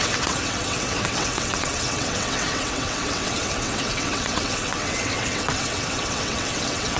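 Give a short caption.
Water running steadily in a pet turtle tank, an even trickling hiss, with scattered sharp clicks and drips.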